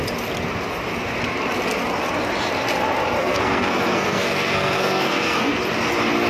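Street noise with a steady engine hum that grows louder over the second half, like a motor vehicle drawing closer.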